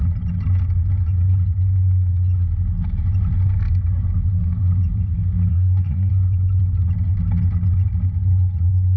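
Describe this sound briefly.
Honda Talon 1000 side-by-side's parallel-twin engine running with a steady low drone while driving a rough trail.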